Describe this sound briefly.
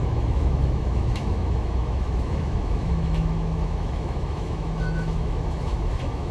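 Citybus bus heard from inside while under way: the engine's drone rises and falls as it speeds up and slows, over the steady noise of loud air conditioning, with a few brief rattles and clicks.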